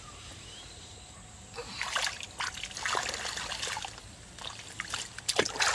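Shallow muddy water splashing and trickling as hands move about in it among floating plants. It is nearly quiet for about two seconds, then irregular small splashes and drips follow, busiest near the end.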